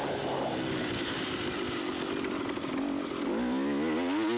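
2016 KTM 250 XC's two-stroke engine running hard under the rider, loud and steady. Near the end its pitch wavers rapidly up and down several times as the revs rise and fall.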